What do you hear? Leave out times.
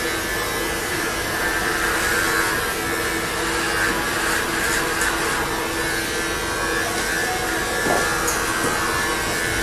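Electric hair clippers buzzing steadily as they shave through long hair on the scalp.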